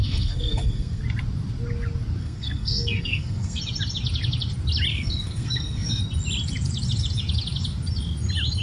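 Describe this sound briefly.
Several songbirds chirping and singing.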